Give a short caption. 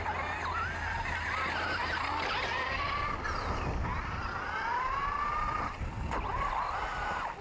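Electric motor of a Twin Hammers radio-controlled rock racer whining, its pitch gliding up and down again and again as the throttle is worked, over a steady rushing noise.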